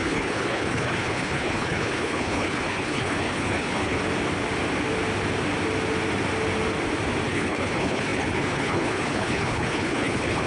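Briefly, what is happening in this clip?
Fast, swollen river running through rapids: a loud, steady rush of water.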